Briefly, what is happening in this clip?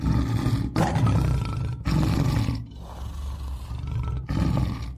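Lion roaring, a series of loud, rough roars one after another.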